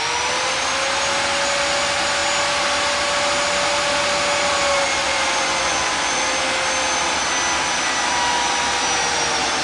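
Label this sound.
biscuit joiner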